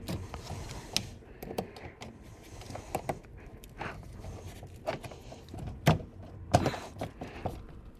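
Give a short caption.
Razor knife cutting and scraping through a plastic underbody panel, with irregular clicks, short scrapes and a few sharper snaps as the plastic is flexed and trimmed.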